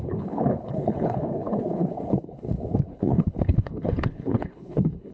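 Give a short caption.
Water rushing and bubbling around a camera in a flooded, submerged powerboat cockpit during a capsize immersion test.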